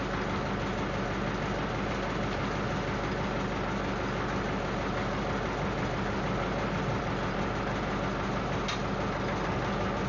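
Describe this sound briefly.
1955 Bucyrus-Erie 15-B cable shovel's engine idling steadily.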